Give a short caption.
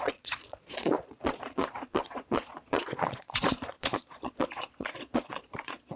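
Close-miked wet chewing of creamy instant stir-fried noodles and sausage: a rapid, continuous run of mouth clicks and smacks.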